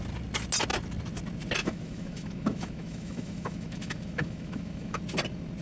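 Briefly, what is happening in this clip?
Chapati-making sounds: scattered sharp knocks, slaps and metal clinks from a wooden rolling pin on a steel rolling plate, hands patting the flatbread and a pan on a gas stove, over a steady low hum.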